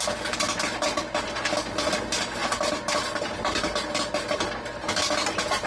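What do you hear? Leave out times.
Popcorn kernels popping inside a Nostalgia Coca-Cola kettle popcorn maker.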